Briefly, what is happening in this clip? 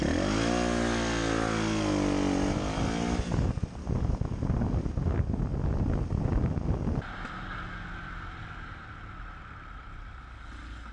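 Pit bike's single-cylinder engine revving up and down as it accelerates along the road, with rough running and wind buffeting on the helmet microphone.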